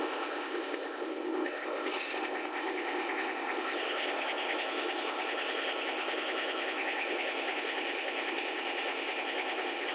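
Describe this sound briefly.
Suzuki Multicab's small engine running steadily with a fast mechanical clatter.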